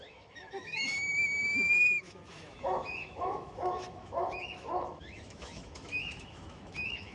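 A long high whistle about a second in, then a dog barking, about five barks in quick succession in the middle. Short high chirps follow near the end.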